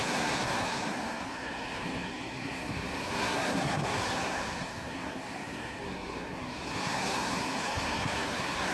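Small sea waves breaking and washing up a pebble beach, the surf hiss swelling three times, with some wind buffeting the microphone.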